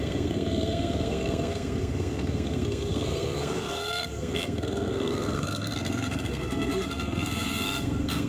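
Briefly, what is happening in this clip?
Dirt bike engines running on the move, their revs rising and falling with the throttle.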